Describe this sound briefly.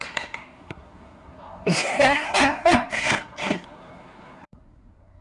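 A person's voice in loud, separate bursts with bending pitch, not words.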